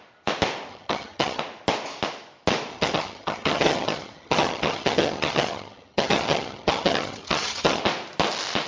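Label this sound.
firework cake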